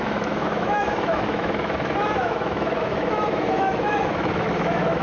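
Many people talking at once in an outdoor crowd, with no single voice standing out, over a steady low mechanical drone.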